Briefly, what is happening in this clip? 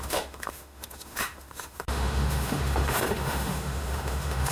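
Clicks, knocks and rattles of a plastic seat side trim panel and its power seat switch being handled and snapped into place.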